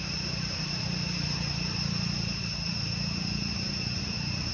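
Steady, high-pitched drone of an insect chorus, held on one unchanging pitch with higher overtones, over a low rumble.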